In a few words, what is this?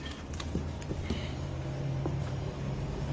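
cow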